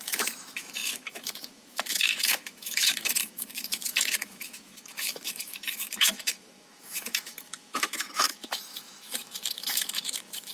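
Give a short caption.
Stiff cardstock being handled and folded by hand: scattered crisp rustles, creases and light taps.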